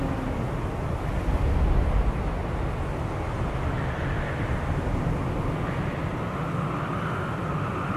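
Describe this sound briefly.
Blizzard wind blowing steadily with a deep rumble.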